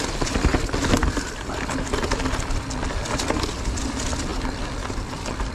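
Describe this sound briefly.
Mountain bike riding on a dirt trail: a steady rumble of wind and tyres on the ground, with frequent clicks and rattling knocks from the bike over rough ground.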